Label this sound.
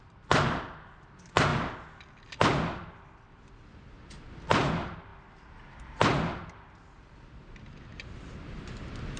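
handgun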